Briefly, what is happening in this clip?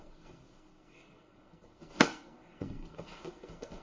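Utility knife slitting the cellophane shrink-wrap on a cardboard collectible box, the plastic crinkling and tearing in a run of irregular sharp crackles and clicks.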